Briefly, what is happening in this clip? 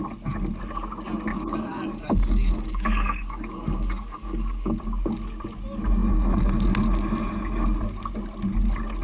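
Aluminium canoe hull being walked through a shallow, rocky river: the metal hull scrapes and knocks on stones, with shallow water running around it. The noise swells and fades unevenly, with scattered sharp knocks.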